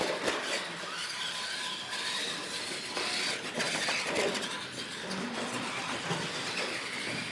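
Radio-controlled monster trucks running flat out across a concrete floor: a steady whir of their motors and gear drivetrains, with the hum of the tyres.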